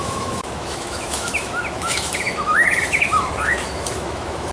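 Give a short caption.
White-rumped shama (murai batu) singing.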